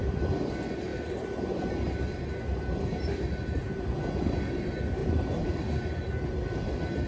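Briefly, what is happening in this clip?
Tank cars of a crude oil freight train rolling past close by: a steady heavy rumble with repeated clicks of wheels over rail joints and a thin, steady high ring from the wheels.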